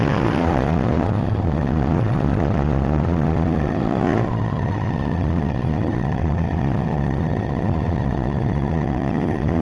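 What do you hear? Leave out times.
Enduro motorcycle engine running under way, with a dense steady rushing noise over it.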